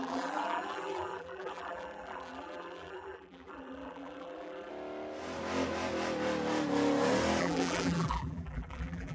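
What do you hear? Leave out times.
Drag-racing cars launching and accelerating hard down the strip, engines revving up through the gears in repeated rising sweeps.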